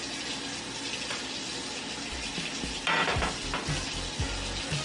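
Butter sizzling in a frying pan, then a loud metal clatter about three seconds in as the pan is set down on the glass-top electric stove, followed by soft low thumps about every half second.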